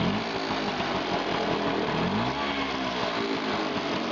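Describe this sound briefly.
Vespa GS VS1's two-stroke single-cylinder engine idling steadily.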